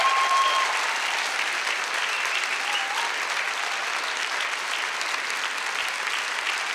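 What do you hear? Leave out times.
Theatre audience applauding a folk dance ensemble.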